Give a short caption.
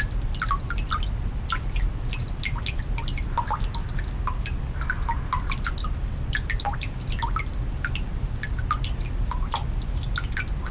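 Water from a Shinto shrine's temizuya purification basin falling into the stone basin: a fast, irregular stream of drips and small plinks, over a steady low rumble.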